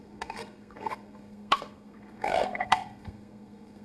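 Metal spoon clicking against a can of condensed cream of chicken soup, and the thick soup dropping with a short wet squelch into a stainless steel bowl of liquid about two and a half seconds in.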